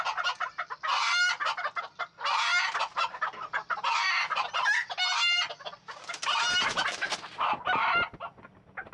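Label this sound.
chicken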